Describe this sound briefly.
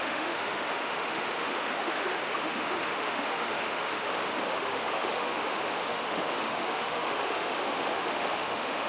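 Shallow stream flowing steadily over a rocky bed, a continuous, even rush of water over stones.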